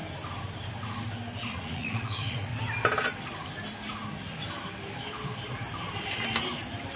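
Steady high-pitched insect chirring, with a faint call repeating about twice a second and a light tap about three seconds in.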